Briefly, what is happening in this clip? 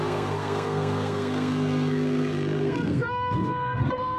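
Lifted mud-bog trucks' engines revving hard and running at high revs, the pitch rising and falling with the throttle.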